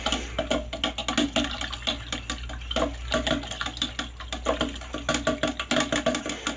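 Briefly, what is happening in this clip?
A stick stirring a citric acid and dish soap solution in a small plastic cup, making rapid clicking and scraping against the cup's sides.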